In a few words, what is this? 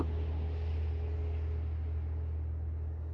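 cordless drill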